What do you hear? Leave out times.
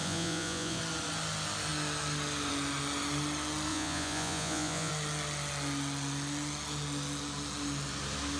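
Small turbocharged indirect-injection diesel engine of a pro stock diesel pulling garden tractor, working hard as it drags a pulling sled.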